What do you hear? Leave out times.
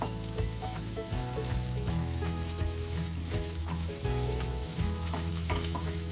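Onion and garlic sizzling steadily in hot oil in a nonstick pan, stirred with a wooden spoon that scrapes and knocks against the pan several times.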